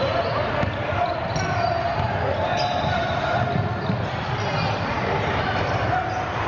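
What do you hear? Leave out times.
Basketballs bouncing on a hardwood gym floor against the continuous chatter of many voices in a large, echoing gymnasium.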